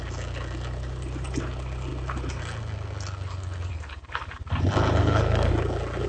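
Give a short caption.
Motorbike engine running at low speed with road and wind rumble, heard from a phone mounted on the bike.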